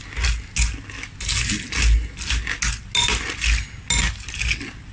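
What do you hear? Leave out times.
Zucaritas frosted corn flakes in milk being crunched and chewed close to the microphone, with a metal spoon clinking and scraping in a glass bowl. The crunching comes in two spells.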